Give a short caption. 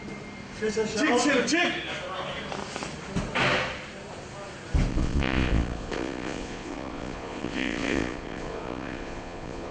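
Indistinct voices of people talking in a large room.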